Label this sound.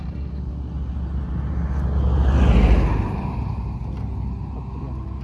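vehicle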